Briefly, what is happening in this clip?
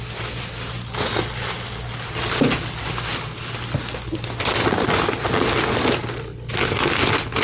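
Plastic carrier bags and sheets of newspaper crinkling and rustling as vegetables are unpacked and wrapped. The handling runs almost without a break.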